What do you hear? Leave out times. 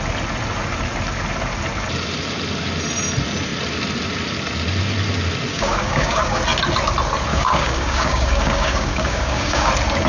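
Mapo tofu sauce simmering and bubbling in a nonstick frying pan on a gas burner.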